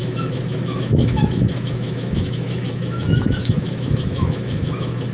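Two people eating from cardboard takeout boxes with plastic spoons: a few soft knocks and scrapes, the loudest about a second in, over a steady low hum.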